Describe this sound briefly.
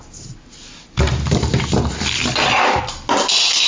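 Plastic fidget toys handled and knocked against a table.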